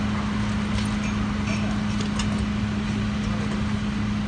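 Rear-loader garbage truck's engine running steadily with a constant low hum, with a few faint clicks over it.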